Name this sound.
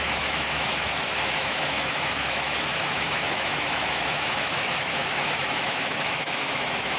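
rain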